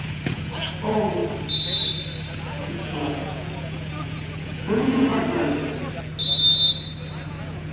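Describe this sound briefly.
Volleyball being played: players and spectators calling out, sharp slaps of hands striking the ball, and a few short high whistle blasts, over a steady low hum.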